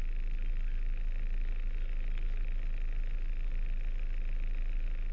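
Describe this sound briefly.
VW T3 Syncro van's engine running steadily, a low even drone heard from inside the cab.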